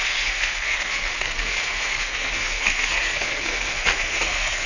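Steady rushing hiss of a sledge towed fast over packed snow, its runners sliding on the snow.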